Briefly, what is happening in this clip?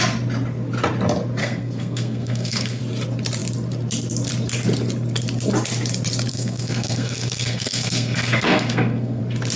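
Plastic packaging of a Verbatim CD-R 10-disc spindle pack being handled and opened.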